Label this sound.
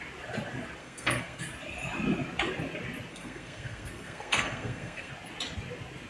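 clicks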